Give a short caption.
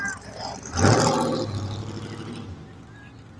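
A car engine revving hard in a burnout, in two loud blasts.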